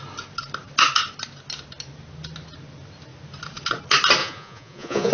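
Pruning secateurs snipping through dormant plum twigs to cut scion wood: two sharp snips, about a second in and about four seconds in, with small clicks of the blades and handling in between.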